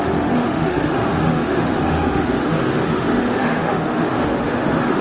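Sea to Sky Gondola terminal machinery running: a steady mechanical hum with several constant tones as a cabin moves through the station under the bullwheel.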